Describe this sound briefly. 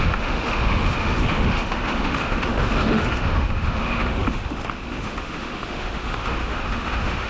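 Mountain bike descending a dirt flow trail, heard through a GoPro microphone: steady wind noise on the mic with the tyres rolling and scattered knocks and rattles from the bike.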